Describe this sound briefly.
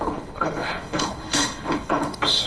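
Sharp metallic clanks and knocks as a bench vise is tightened on a motorcycle fork's lower leg. There are four main ones.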